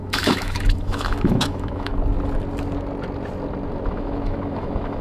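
A steady low motor hum with a few brief splashes or knocks about half a second and one and a half seconds in.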